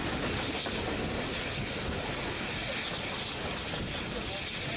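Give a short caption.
Steam train on the move, heard from a carriage window: a steady rush of wind and running noise from the wheels on the rails, with the BR Standard Class 4MT 2-6-0 locomotive 76084 working ahead.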